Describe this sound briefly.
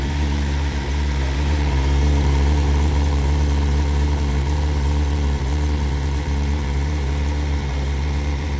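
BMW S1000 RR's 1000 cc inline-four engine idling steadily, heard through its side-mounted silencer.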